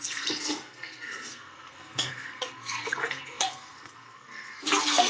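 Water poured into a large cooking pot, with a few clinks of metal vessels in between; a louder pour starts about four and a half seconds in.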